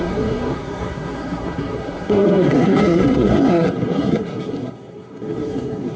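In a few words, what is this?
train horn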